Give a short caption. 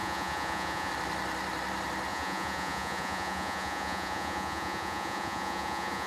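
Scania P113HL's six-cylinder diesel engine running at raised revs to drive the Bronto Skylift's hydraulics as the aerial boom moves, with a steady whine over the engine.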